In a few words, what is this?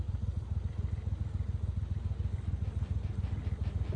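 boat motor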